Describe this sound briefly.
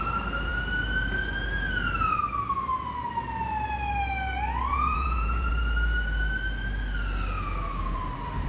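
Emergency vehicle siren wailing.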